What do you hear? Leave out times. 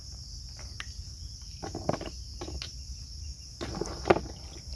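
Hands splashing and sloshing in shallow muddy water as snails are grabbed and moved, in short irregular splashes, over a steady high-pitched insect chirring.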